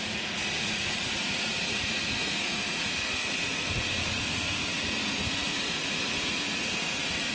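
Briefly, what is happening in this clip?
Automatic track-mounted circular saw cutting a concrete slab: the blade grinds through the concrete with a loud, steady, high-pitched hiss.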